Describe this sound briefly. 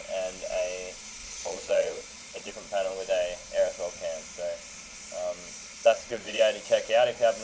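A person talking steadily throughout, over a faint steady hiss.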